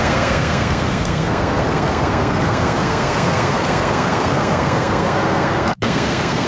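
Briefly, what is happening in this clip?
Ocean surf breaking and washing over a rocky reef shoreline, a steady, continuous rush of waves.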